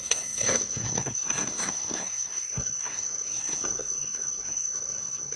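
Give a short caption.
Insects, typical of crickets, chirring in one continuous high tone. Over it come rustling and a few sharp clicks from handling and pruning shears snipping a dragonfruit stem.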